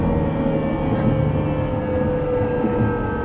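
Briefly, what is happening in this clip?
E131-600 series electric train's traction motors and inverter whining as the train brakes, several tones sliding steadily down in pitch and fading as it slows.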